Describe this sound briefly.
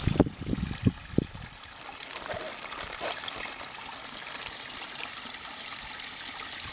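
Water trickling and splashing in a garden pond as a plastic bag is emptied and goldfish are let out by hand.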